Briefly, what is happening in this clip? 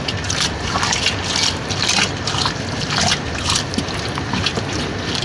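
Wet, sloppy compost being stirred in a plastic drum.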